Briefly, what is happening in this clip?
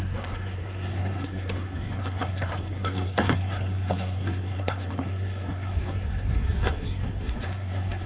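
A plastic radiator shroud cover being handled and pressed into place over the grille: scattered plastic clicks and knocks over a steady low hum.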